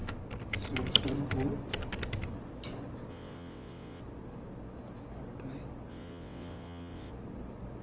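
Computer keyboard being typed on: a quick run of key clicks in the first three seconds, then a few single keystrokes spaced apart.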